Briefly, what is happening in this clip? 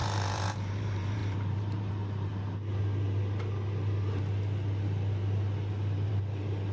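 Nespresso Krups Inissia coffee machine's pump running with a steady hum, pushing descaling solution through the machine so that it trickles from the spout into a container.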